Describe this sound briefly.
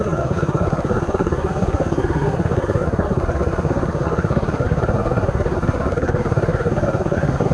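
160 cc single-cylinder go-kart engine running as the kart is driven round the track, heard close up from the kart itself.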